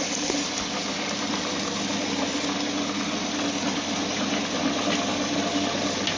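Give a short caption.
Fensa turbine washing machine washing a load: its motor hums steadily as the impeller churns the soapy water.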